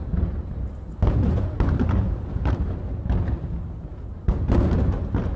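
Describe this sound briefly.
Large aerial firework shells bursting.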